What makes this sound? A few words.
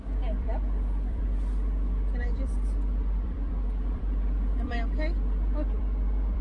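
car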